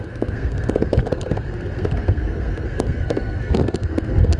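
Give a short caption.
Golf cart driving along a road: a steady running noise with frequent small rattles and clicks.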